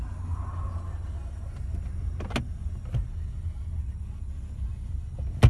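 Kia Soul's engine idling, a steady low rumble heard from inside the cabin. Two clicks a little under two and a half seconds in as the glove box is handled, and a sharper, louder click near the end.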